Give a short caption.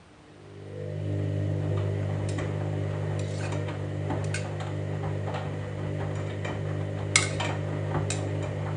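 Candy Grand'O Vita front-loading washing machine tumbling the wash.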